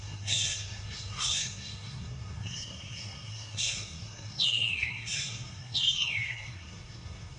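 A series of high-pitched animal calls: several short sharp calls, a held whistle-like note, and two longer calls that slide down in pitch, over a low steady hum.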